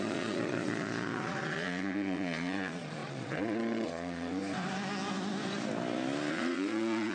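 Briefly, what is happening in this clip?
KTM motocross bike's engine revving up and down as the rider rides the track, the pitch climbing and falling again and again.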